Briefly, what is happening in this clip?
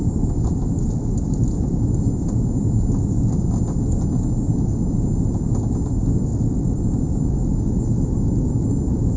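Steady low rumble of an airliner's engines and rushing airflow heard inside the cabin during descent.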